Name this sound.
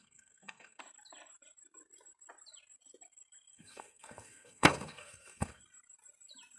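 handling noise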